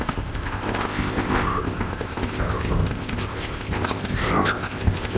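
Wind buffeting the camera microphone over an uneven low rumble, with many scattered clicks and knocks.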